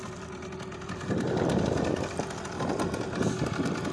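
Fishing boat's engine idling with a steady hum; from about a second in, a louder rough, irregular noise covers it.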